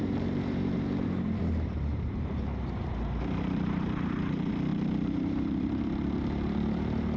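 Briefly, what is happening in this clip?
Briggs & Stratton LO206 four-stroke kart engine at racing speed, heard from on board: the engine pitch climbs steadily along the straights and drops away when the driver lifts for corners, several times over.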